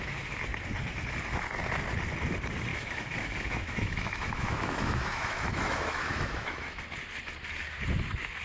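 Skis hissing and scraping over the snow while skiing downhill, with wind buffeting the camera's microphone; the noise eases off for a moment near the end as the skier slows.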